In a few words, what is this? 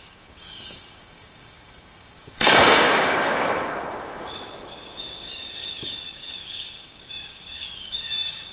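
gunshot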